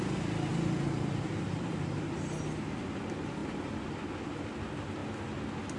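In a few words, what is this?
metal parts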